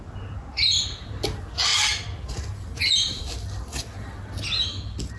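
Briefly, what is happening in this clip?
A bird chirping.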